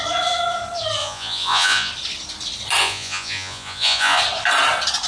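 An animal call held for about a second and falling slightly in pitch, then spoons clinking against soup bowls four times.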